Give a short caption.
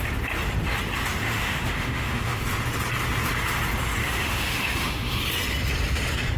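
Metal shopping cart rolling across asphalt: a steady rumble and rattle from its wheels and wire basket, with a few sharper clacks.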